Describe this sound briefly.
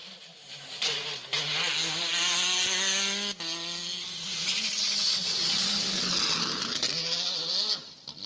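R5 rally cars, each a 1.6-litre turbocharged four-cylinder, revving hard as they accelerate through corners one after another, with tyre squeal. The engine pitch climbs in sweeps and drops at each gear change, and the sound cuts abruptly several times between passes.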